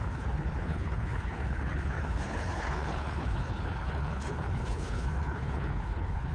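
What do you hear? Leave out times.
Seoul Subway Line 2 electric train crossing a steel girder railway bridge overhead.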